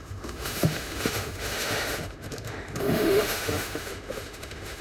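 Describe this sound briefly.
White tissue paper rustling and crinkling as hands pull it aside and lift a denim bag out of its box, with a few small sharp clicks.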